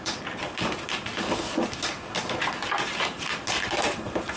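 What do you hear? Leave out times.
Folded white cardstock album pages being handled, flipped and pressed flat by hand: an irregular run of short paper taps, rustles and scrapes.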